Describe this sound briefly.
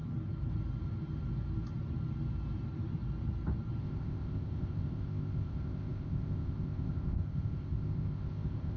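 Steady cabin noise inside a Boeing 777-300 descending on approach: a low rumble of airflow and its Rolls-Royce Trent 892 engines, with a faint steady high tone over it.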